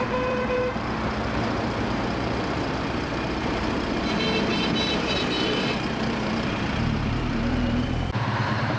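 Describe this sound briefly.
Pressure washer jetting a stone wall.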